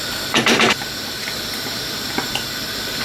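Pans of mince and vegetables simmering and bubbling on a gas hob, a steady hiss. About half a second in comes a brief, louder scrape of a wooden spoon stirring the mince in the pan.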